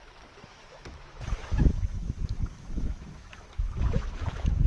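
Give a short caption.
Steady hiss of heavy rain and rippling river water around a paddled kayak.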